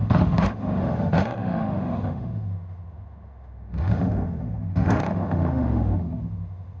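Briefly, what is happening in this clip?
Dodge Durango R/T 5.7L HEMI V8 through Black Widow Neighbor Hater mufflers with the rear resonators deleted, revved in quick throttle blips. There are three groups of blips, each falling back to a loud idle between them.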